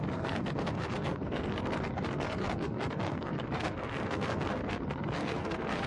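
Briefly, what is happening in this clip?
Steady road and wind noise heard from inside a vehicle cruising on an expressway.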